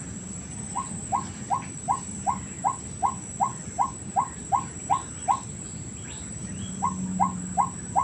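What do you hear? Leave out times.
White-breasted waterhen (ruak-ruak) calls.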